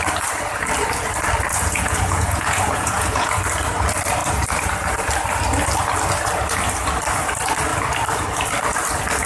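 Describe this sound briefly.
Light rain: many small drops pattering steadily and irregularly on broad plant leaves and wet ground.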